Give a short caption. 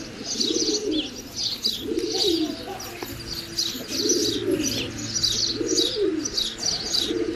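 Domestic pigeons cooing.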